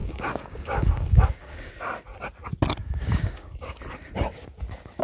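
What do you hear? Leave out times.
A dog panting and huffing close to the microphone during play, in short irregular breaths.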